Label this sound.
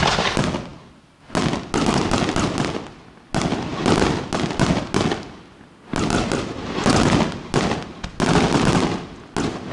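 fireworks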